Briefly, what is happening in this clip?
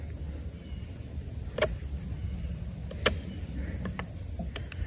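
A steady high insect drone, with scattered sharp clicks and cracks of a large fixed-blade knife, an Extrema Ratio Tuscan, cutting a notch into a stick of wood.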